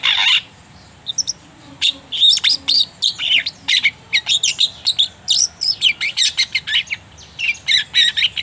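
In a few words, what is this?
shrike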